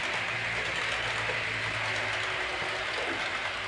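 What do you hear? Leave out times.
HO-scale model train running on the layout's track: a steady whirr of the motor and wheels with faint clicking over the rails.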